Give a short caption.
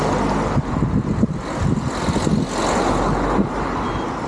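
A car passing along the street.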